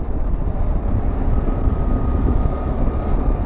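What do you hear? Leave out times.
Motorcycle riding at about 40 km/h: steady engine noise mixed with wind rushing over the handlebar-mounted camera's microphone.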